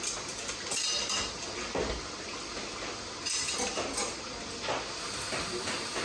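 Metal spoon or spatula clinking and knocking against a metal karahi pan, several separate strikes. The loudest is a quick ringing cluster about half a second in, followed by a duller knock and a few lighter clinks through the middle.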